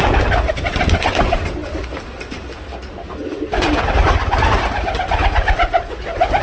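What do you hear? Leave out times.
Uzbek two-crested pigeons cooing in a loft, in two bouts.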